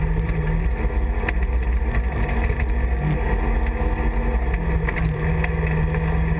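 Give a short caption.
Side-by-side UTV engine running under way over a rough, muddy trail.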